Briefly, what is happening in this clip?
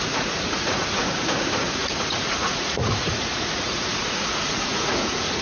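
Breaded chicken-of-the-woods mushroom frying in a pan: a faint steady sizzle.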